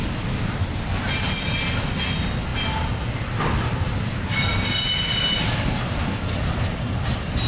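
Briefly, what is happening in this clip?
Double-stack intermodal freight cars rolling past on the rails: a steady low rumble of wheels and cars, with high-pitched wheel squeal that rises and fades several times.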